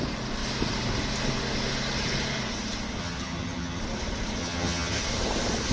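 A WWII army ambulance truck's engine running steadily at low speed as it drives through a shallow river, with the river water rushing and splashing around its wheels.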